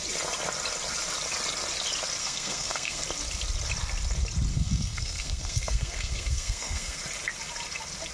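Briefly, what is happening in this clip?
Fish curry simmering and sizzling in a wide wok, a steady hiss.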